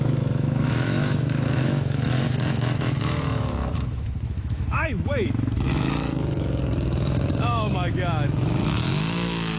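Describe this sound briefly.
Honda Rubicon ATV engine running under load while the quad is stuck in deep mud and being pulled out on a tow rope.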